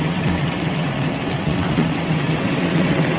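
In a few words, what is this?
knife chopping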